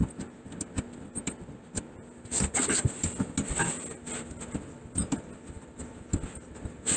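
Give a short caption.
Metallic clicking and scraping as a stainless steel supply line's compression nut is threaded onto a chrome angle stop valve and turned with a wrench.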